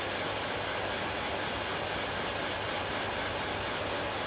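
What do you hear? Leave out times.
Hand-held hair dryer blowing steadily.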